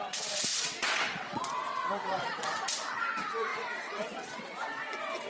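Background voices and children's shouts, with a brief rush of noise and a sharp crack about half a second in.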